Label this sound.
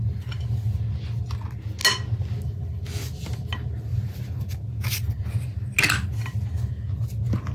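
cookware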